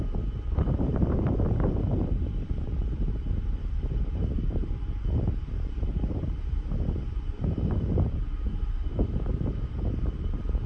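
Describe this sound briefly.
Wind rushing over the microphone in uneven gusts on the deck of a moving cruise ship, with a faint steady hum from the ship's machinery or fans underneath.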